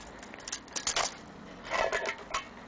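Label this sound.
clock parts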